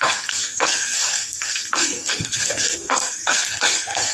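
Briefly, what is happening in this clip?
Wooden spatula stirring and scraping whole spices and dried red chillies roasting in a little oil in an aluminium kadai.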